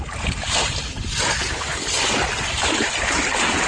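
Shallow river water splashing and sloshing as bamboo polo fish traps are plunged down into it again and again by people wading, in a quick irregular run of splashes that gets busier after about a second and a half.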